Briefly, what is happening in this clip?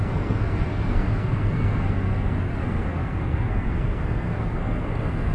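Steady road noise of a car driving at speed, heard from inside the cabin: a continuous low rumble with tyre and wind hiss over it.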